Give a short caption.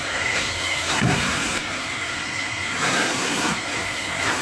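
Vacuum cleaner running steadily, its hose nozzle drawn over a coarse doormat, with a faint whine that comes and goes.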